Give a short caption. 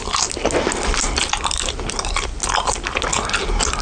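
A person chewing bubblegum: a continuous, irregular run of mouth smacks and clicks.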